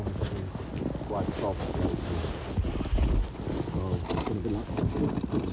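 Indistinct voices talking, with a low rumble underneath.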